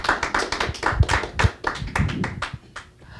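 A small group clapping, the separate claps audible, dying away about two and a half seconds in.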